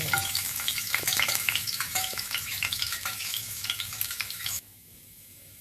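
Oil sizzling and crackling in a nonstick frying pan as small chopped pieces fry in it, a dense run of fine pops that cuts off suddenly about five seconds in.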